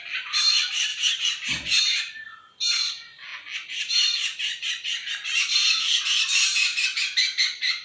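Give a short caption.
Fledgling drongos and sirpu calling.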